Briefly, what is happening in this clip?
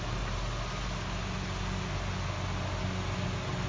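Vohl VL-200 snowblower's 300 hp engine and the Doosan DL250 wheel loader's diesel running hard as the blower works into a snowbank: a steady heavy engine drone with a rushing noise over it and a thin high whine.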